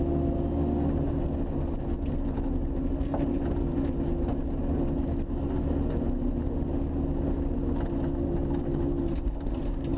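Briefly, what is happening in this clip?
Bobcat E50 mini excavator's diesel engine running steadily under hydraulic load, heard from the operator's seat, as the ripper tooth works through stumps and roots. A few sharp knocks stand out over the engine now and then.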